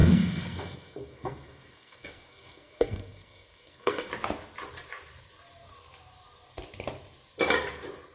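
Cooking in a pan: a hiss of sizzling at the start that fades within about a second, then a utensil clinking and knocking against the pan every second or so while the food is stirred.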